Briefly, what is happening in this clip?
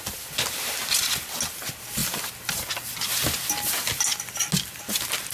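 German Shepherd puppies scuffling and play-biting a hand on a newspaper-covered floor.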